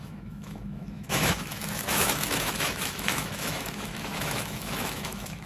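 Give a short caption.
Soft fleece blanket rustling as it is handled and draped over a person.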